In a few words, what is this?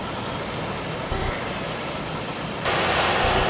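pickup truck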